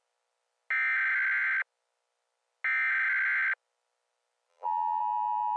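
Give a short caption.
Emergency Alert System alert tones.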